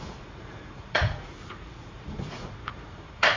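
Bare feet stepping and landing on a wooden floor in a repeated chassé step. There are two sharp knocks, about a second in and near the end, with fainter taps between them.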